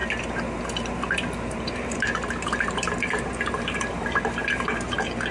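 Water dripping from a thin tube into an aluminium soda can: irregular small plinks, several a second, as warm cooling water is drawn off the thermoelectric generator's top reservoir.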